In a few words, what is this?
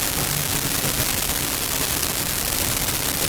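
static noise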